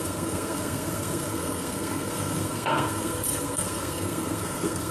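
Coconut-and-sugar mixture sizzling steadily in an aluminium kadai, nearly cooked down to the thick stage. About three seconds in there is one sharp metal clink.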